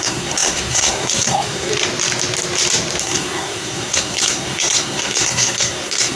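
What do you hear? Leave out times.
A Xin Lexin stickerless 3x3 speedcube being turned fast during a solve: rapid runs of light plastic clicks as the layers snap around.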